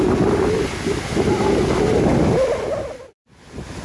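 Strong waves washing over shoreline rocks, with wind buffeting the microphone. The sound cuts out briefly a little after three seconds in and resumes as quieter surf and wind.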